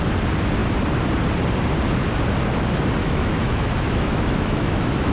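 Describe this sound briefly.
Microlight aircraft in flight: a steady rush of wind and engine noise that does not change.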